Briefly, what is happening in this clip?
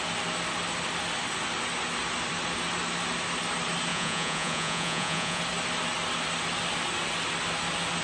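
A 510-spindle crepe two-for-one (TFO) yarn twisting machine running: a steady, even whirring hiss of many spindles turning, with a steady low hum underneath.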